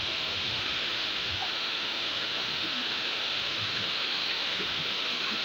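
Steady rushing of fast-flowing river water running over a shallow paved channel, an even hiss without breaks.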